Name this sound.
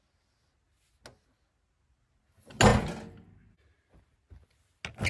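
sawmill bed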